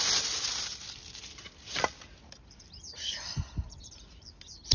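A plastic bag rustling as split firewood is handled, then a few separate dull knocks of firewood pieces and a folding saw being set on the wood, the loudest knock near the end.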